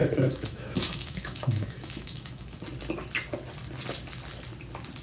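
Small wet mouth clicks of chewing taffy-like candy, mixed with soft crinkles of a candy wrapper being picked open: a scatter of quiet clicks and rustles. A short bit of voice comes right at the start.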